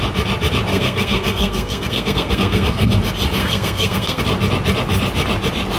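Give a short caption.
Steady soft rubbing and rasping of a Rottweiler mother licking and nuzzling her newborn puppies as they nurse, with a few faint clicks.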